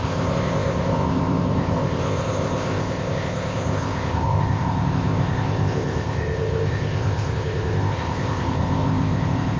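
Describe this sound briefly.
International Harvester 1466 tractor's turbocharged six-cylinder diesel running steadily under load while pulling a moldboard plow, heard from inside its open-windowed cab. The engine note shifts slightly a few times.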